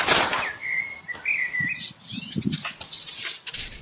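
A bird chirping faintly: one wavering whistled call of about a second, after a brief rustle at the start.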